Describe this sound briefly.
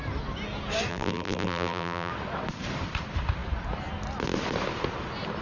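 Aerial firework shells bursting overhead: a long string of sharp bangs at irregular intervals, several often close together.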